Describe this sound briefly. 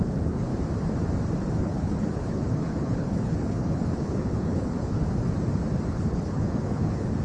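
Steady rush of a waterfall and mountain stream, an even noise that does not change.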